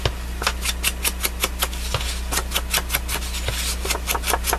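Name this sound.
ink dauber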